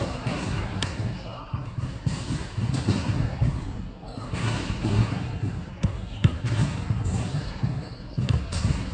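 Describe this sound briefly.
Basketball bouncing on a hardwood court in a large, echoing sports hall, mixed with players' indistinct voices and calls.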